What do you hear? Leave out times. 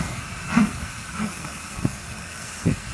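Steady hiss of escaping steam from the ex-Lancashire & Yorkshire Railway 0-6-0 steam locomotive LMS 12322 as it moves slowly away, the hiss gradually fading.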